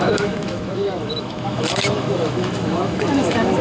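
People talking faintly in the background, with a sharp click about half a second in and a louder double click about two seconds in.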